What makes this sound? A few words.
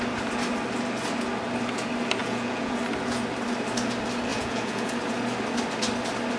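paper rustling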